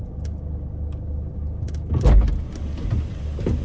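Steady low rumble inside a car, with one heavy thump a little past two seconds in and a few faint ticks.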